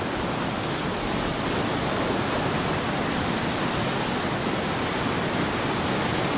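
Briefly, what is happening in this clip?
Small ocean waves breaking and lapping up the sand among rocks at the water's edge.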